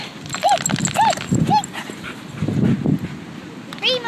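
Dog giving four short, high whining yelps in quick succession in the first two seconds, then the scraping of its paws digging in loose sand.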